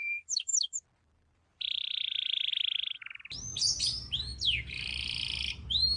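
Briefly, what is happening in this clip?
Songbirds chirping and trilling.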